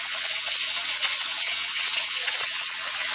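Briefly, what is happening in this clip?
Cubes of boneless pork sizzling and crackling in hot oil with fried garlic in a frying pan.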